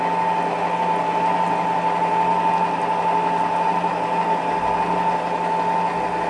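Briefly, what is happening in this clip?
STARWIND SPM5185 stand mixer running, its flat beater creaming soft butter with honey in a steel bowl.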